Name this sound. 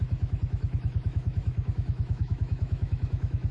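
engine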